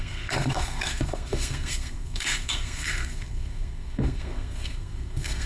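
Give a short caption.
Handling noise from a trading-card deck box and its packaging being moved on a table: four sharp clicks spread through, with softer rustles between them, over a faint steady low hum.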